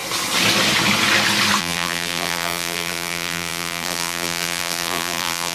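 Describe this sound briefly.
Kitchen tap running steadily into a stainless steel sink while hands rinse raw chicken in a plastic bowl under the stream.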